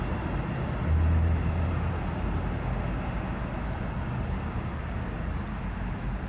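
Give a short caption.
A passenger train rolling away, its noise slowly fading.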